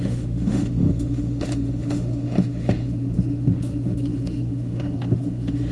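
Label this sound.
paper handling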